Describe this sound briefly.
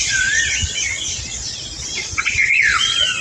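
Several birds chirping and whistling at once, with many short overlapping calls, repeated whistled notes and quick trills all through.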